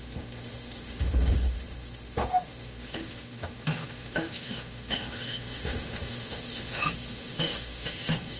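Sliced hotdog frying in a pan with a steady sizzle, while a utensil stirs it and clicks and knocks against the pan; the heaviest knock comes about one and a half seconds in.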